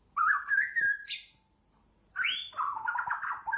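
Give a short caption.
White-rumped shama singing: a long run of varied phrases of clear whistles, rapid trills and quick chattering notes, with short pauses between phrases.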